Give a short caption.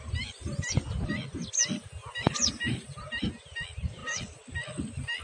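Birds calling.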